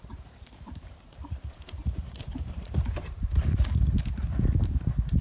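Grey pony cantering on a gravel arena surface: a run of dull hoofbeat thuds with a gravelly crunch, growing louder about halfway through as the pony passes close, then fading as it moves away.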